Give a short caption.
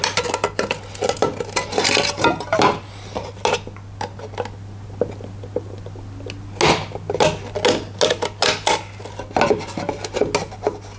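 The thin steel of a tin can being pierced and cut with hand tools: irregular metallic clicks, scrapes and crinkles, in clusters with short pauses.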